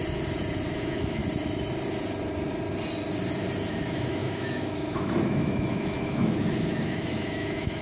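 Hydraulic pump and motor of a WF67K-200T/6000 CNC hydraulic press brake running with a steady hum, swelling briefly about four and a half seconds in.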